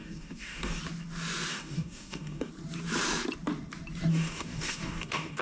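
Hands handling a plastic robot vacuum cleaner: soft rubbing and sliding over its casing, with several light clicks and taps.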